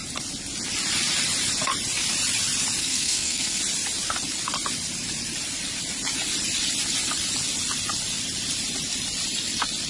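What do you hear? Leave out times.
Shrimp, squid and rice stir-frying in a hot nonstick pan.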